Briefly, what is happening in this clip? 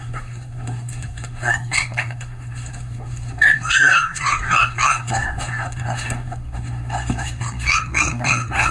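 A litter of three-week-old Australian Shepherd puppies whining and crying: many short, high, rising-and-falling squeals that overlap each other.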